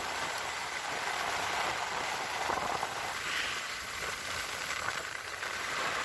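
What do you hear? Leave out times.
Vehicle engine and road noise while moving along a street.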